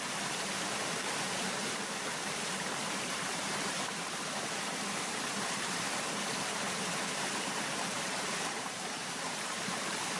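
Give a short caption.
Steady rush of a rocky rainforest stream, a continuous hiss of running water that jumps a little in level a few times.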